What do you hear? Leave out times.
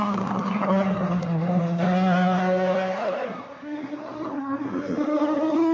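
Rally car engines at high revs as the cars accelerate away, the pitch climbing through each gear and dropping sharply at the shifts and lifts, several times over.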